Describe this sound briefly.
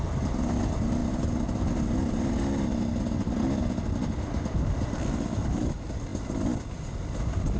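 Off-road enduro motorcycle engine running as it is ridden.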